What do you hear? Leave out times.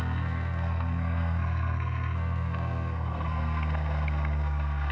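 Yamaha 2 hp outboard motor running steadily and pushing a kayak along, with water rushing past the hull.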